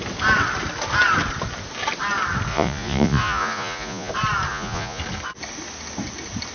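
A crow cawing, about six short harsh calls spaced under a second apart, with scattered low knocks beneath. The calls stop abruptly about five and a half seconds in.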